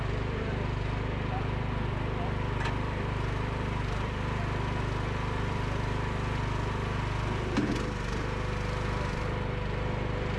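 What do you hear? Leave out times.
Bosworth FP 480 F firewood processor's engine running steadily under load while the machine cuts and splits a log, with a few sharp wooden knocks.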